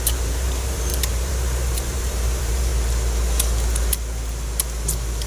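Steady low machine drone from a nearby factory, dipping slightly about three and a half seconds in, with scattered small clicks and wet smacks of a ripe mango being bitten and eaten.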